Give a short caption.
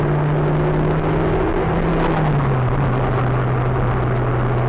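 Nissan Silvia S13's engine running hard, heard from inside the cabin over steady road and wind noise.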